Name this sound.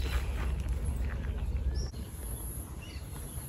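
outdoor ambience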